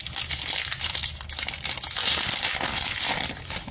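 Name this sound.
foil wrapper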